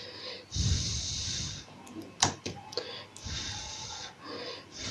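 A person breathing audibly close to the microphone, several long breaths a second or two apart, with a few faint clicks around the middle.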